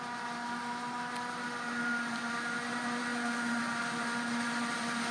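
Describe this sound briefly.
Claas Jaguar 970 self-propelled forage harvester chopping maize alongside a Fendt tractor and trailer.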